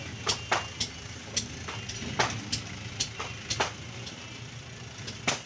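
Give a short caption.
Short, sharp scraping strokes at an uneven pace as a hand tool roughens the rubber of a truck inner tube around the puncture, readying it for a patch. A steady low hum runs underneath.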